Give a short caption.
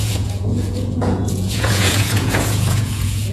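Soft, irregular rustling and handling of paper, with a few brief scuffs, over a steady low electrical hum.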